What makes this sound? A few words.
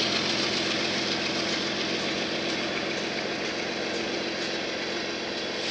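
freight train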